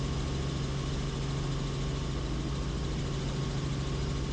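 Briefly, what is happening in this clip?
Helicopter's rotor and turbine engine running steadily, a loud, even drone with a strong low hum that does not change.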